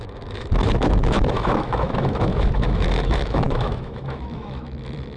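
A car crash heard from inside the car through a dashcam. After a moment of driving noise, a sudden very loud din of crashing and knocking lasts about three seconds as the car leaves the road and its windshield breaks. It then settles to a lower steady noise.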